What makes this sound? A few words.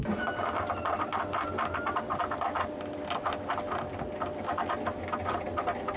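plastic cable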